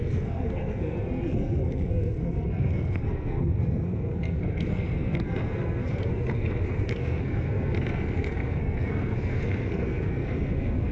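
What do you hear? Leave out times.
Ice hockey play heard from behind the net: a steady low rumble under scattered sharp clicks and clacks of sticks, skates and puck on the ice.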